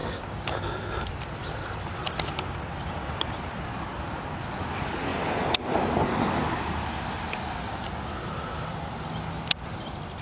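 A car passing on the street, its noise swelling and fading about five and a half to seven and a half seconds in over steady outdoor background noise, with two sharp clicks about five and a half and nine and a half seconds in.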